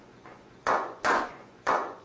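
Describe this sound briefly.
A small group of people clapping a slow clap.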